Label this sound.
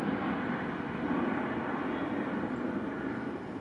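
airplane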